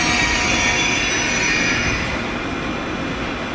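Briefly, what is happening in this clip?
ICE 3 high-speed electric train pulling in and braking to a stop. Several high squealing and whining tones build up.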